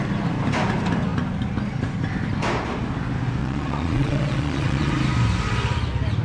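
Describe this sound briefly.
Busy street noise: a steady low rumble of vehicle engines, with a couple of sharp clacks.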